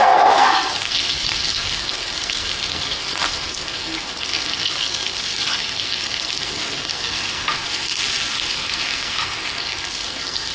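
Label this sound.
frying meat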